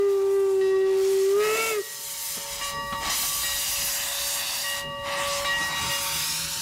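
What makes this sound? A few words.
steam locomotive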